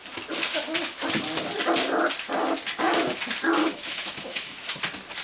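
Four-week-old golden retriever puppies play-fighting: a run of about four short puppy yips and growls in the middle, the last the loudest, over the crackle of newspaper being scrabbled on.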